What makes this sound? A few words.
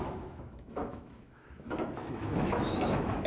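sliding door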